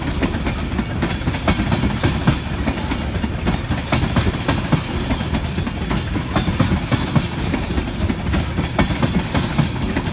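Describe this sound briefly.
Freight cars of a Wheeling & Lake Erie train rolling past in a steady, unbroken run, steel wheels clicking over the rail joints over a low rumble.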